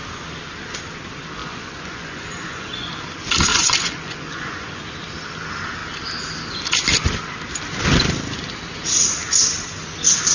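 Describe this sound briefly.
Birds chirping, with a few sharp knocks.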